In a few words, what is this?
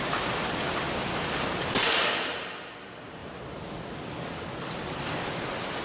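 air rifle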